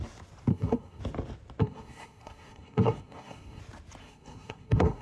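Trading cards in rigid plastic holders being handled and squared into a stack: scattered light plastic clicks and rustles, with two louder knocks, about three seconds in and near the end, as the stack is tapped on the table.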